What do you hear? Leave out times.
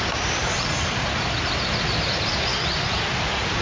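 Outdoor ambience: a steady hiss.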